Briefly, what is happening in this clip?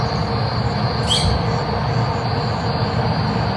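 A steady, high-pitched outdoor insect chorus over a low rumble.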